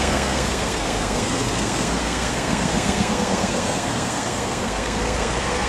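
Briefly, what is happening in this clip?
Irish Rail 22000 Class diesel multiple unit approaching slowly on street-side track.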